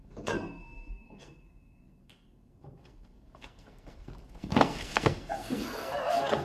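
A single sharp metallic ting that rings on for about two seconds. About four and a half seconds in comes a loud crash and clatter lasting about two seconds, as a person falls onto a wooden floor among metal-legged chairs.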